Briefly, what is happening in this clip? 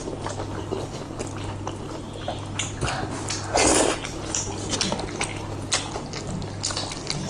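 Close-up eating sounds: wet chewing and lip-smacking clicks.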